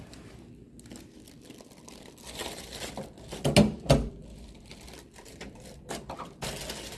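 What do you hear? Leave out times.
Thin plastic carrier bag crinkling and rustling as it is picked up and handled with a boxed meal inside.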